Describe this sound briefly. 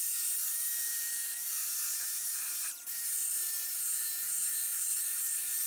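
Cordless drill spinning a 3000-grit sanding disc against a plastic headlight lens: a steady motor whine with the hiss of dry sanding.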